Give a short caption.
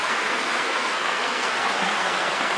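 Steady rushing of flowing water from a stream.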